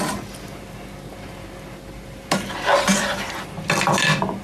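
Serving utensils scraping and knocking in a frying pan as vegetables are scooped out. The sounds come in two short spells starting about two and a half seconds in.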